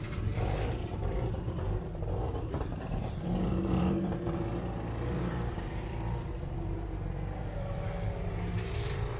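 Tuk-tuk's small engine running as the auto-rickshaw drives through city traffic, heard from the open passenger cabin, with street noise around it.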